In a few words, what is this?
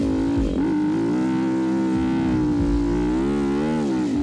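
motorcycle engine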